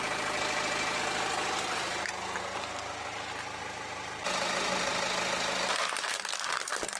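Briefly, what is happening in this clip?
Car engine running as the tyres roll over and crush plastic toys, with sharp cracks and snaps of breaking plastic several times.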